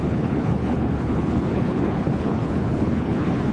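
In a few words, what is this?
wind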